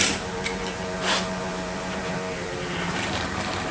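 A few sharp clicks and knocks, the loudest just at the start, over a steady electric hum, from a Hornby OO gauge model train set with two derailed wagons off the track.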